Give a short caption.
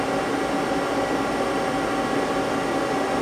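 Steady hum and whir of a powered-up Mazak CNC lathe and its control, with several fixed tones held at an even level.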